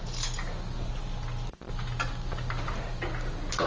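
Metal kitchen tongs clicking against a frying pan as fried shrimp are lifted out, a few scattered clicks with the loudest near the end, over a low steady hum.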